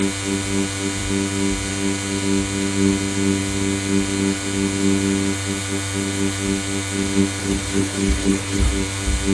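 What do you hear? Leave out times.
Tattoo pen machine buzzing as it shades into silicone practice skin.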